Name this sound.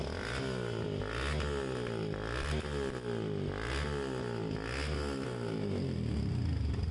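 motorcycle exhaust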